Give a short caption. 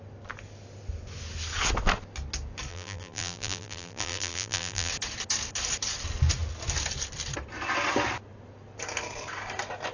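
Plastic model-kit runners and a paper instruction manual being handled on a wooden desk: scattered plastic clicks and clatter with short bursts of rustling, over a faint low hum.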